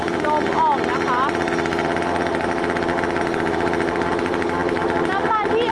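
Kanto KT-CS1700 chainsaw's small two-stroke engine running steadily without cutting, an even buzzing drone.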